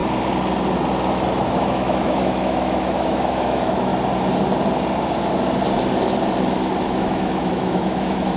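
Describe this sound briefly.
RK 37 compact tractor's diesel engine running steadily under load while it pulls a PTO-driven rotary cutter (brush hog) mowing through grass.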